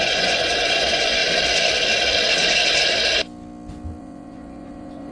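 Mr. Coffee Café Barista espresso machine brewing: loud steady hissing as steam and hot water come from the brew head with the 15-bar pump running. About three seconds in, the hiss cuts off suddenly, leaving a quieter steady pump hum as the espresso starts to pour.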